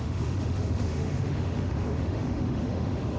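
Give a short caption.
Boxcars and covered hoppers of a Norfolk Southern freight train rolling past close by. Their steel wheels make a loud, steady rumble on the rails that does not let up.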